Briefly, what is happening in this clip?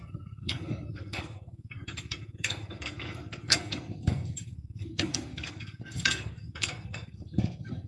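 A rusty rebar-and-wire gate being unlatched and worked open by hand: a long run of irregular metal clinks, knocks and rattles.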